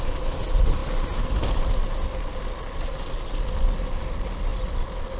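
Wind rumble and road noise picked up by an action camera on a moving bicycle, a steady low rumble with a faint steady hum above it.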